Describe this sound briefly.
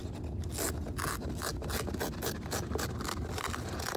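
A Moluccan cockatoo chewing and tearing at a cardboard box with its beak.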